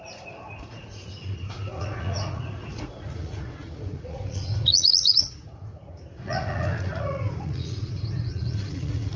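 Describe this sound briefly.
Female mountain minivet (mantenan gunung) calling.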